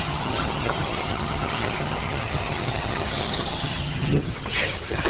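Steady rushing of falling water from a waterfall, with a low buffet of wind on the microphone about three and a half seconds in.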